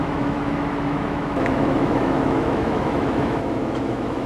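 Large LNG-powered container ship passing close by, its engines and machinery giving a steady low drone with a held tone across the water. The drone gets a little louder and deeper about one and a half seconds in.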